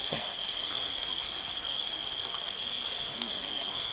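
Steady high-pitched insect drone, a single held tone with a fainter higher overtone, over low forest hiss; a short soft knock about a third of a second in.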